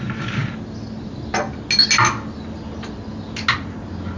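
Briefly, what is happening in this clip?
Small glass spice jars being set down and handled against a wooden spice rack: a scatter of short clinks and taps at irregular intervals.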